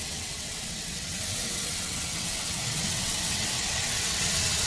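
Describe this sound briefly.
Litti deep-frying in hot oil in a kadhai.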